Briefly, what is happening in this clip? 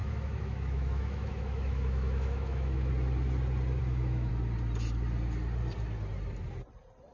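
A 1999 Ford Sterling truck's Caterpillar 3306 diesel engine running.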